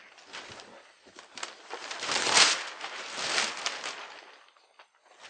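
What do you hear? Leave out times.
Large cardboard shipping box being handled and stood upright.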